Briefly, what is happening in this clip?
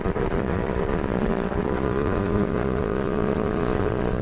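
Motorcycle engine running steadily at highway speed, its pitch creeping slowly upward.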